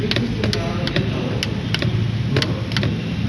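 Tactile push buttons on a trainer kit's keypad clicking as a password is keyed in: several sharp clicks at irregular intervals, over a steady low background rumble.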